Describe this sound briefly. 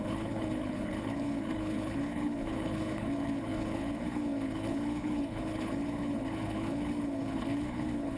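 Mercury OptiMax 300XS V6 two-stroke direct-injection outboard running flat out, driving a sport catamaran at high speed.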